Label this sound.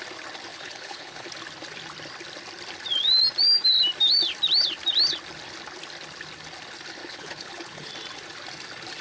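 songbird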